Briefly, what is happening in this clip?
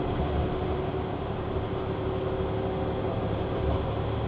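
Orion VII NG transit bus in service, its Cummins ISL diesel engine and Allison B400R automatic transmission running steadily under way.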